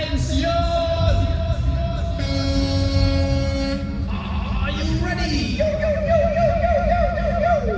Lunapark at Holešovice
Soundwalk at the lunapark, where each spring a folk fair takes place.